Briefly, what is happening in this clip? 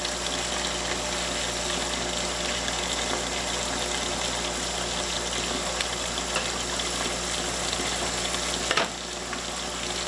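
Tap water running steadily into a stainless steel sink and splashing over a plucked duck being rinsed by gloved hands, over a steady machinery hum.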